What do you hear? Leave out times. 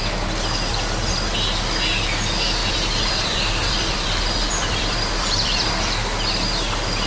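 Outdoor forest ambience: many short bird calls and chirps scattered throughout over a steady background hiss, with a constant low hum underneath.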